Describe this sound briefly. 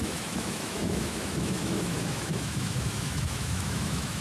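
Heavy rain pouring down, with rain striking the microphone in small clicks.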